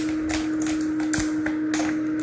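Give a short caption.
Small irregular clicks and ticks of a precision screwdriver turning screws out of a laptop's plastic bottom cover, with a steady faint hum underneath.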